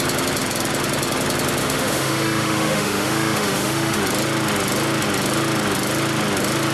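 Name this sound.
lawn mower engine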